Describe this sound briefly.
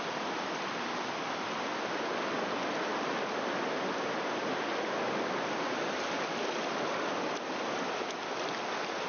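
Shallow mountain stream rushing over stones.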